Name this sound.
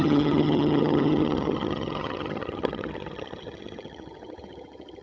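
lion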